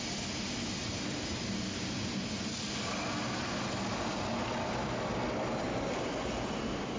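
Lisbon's vintage yellow electric street tram running along its rails as it pulls up to a stop: a steady, loud rumble of wheels on track.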